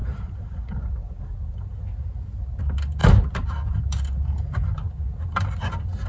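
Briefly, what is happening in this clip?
A razor blade scraping and slicing through plastic air-line tubing held in a plastic miter box: faint repeated rubbing and small clicks.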